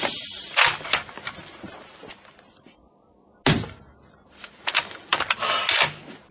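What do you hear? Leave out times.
Suppressed Bora 12 bolt-action sniper rifle: a string of sharp cracks and metallic clacks from muffled shots and the bolt being worked, the reports hardly louder than the mechanism.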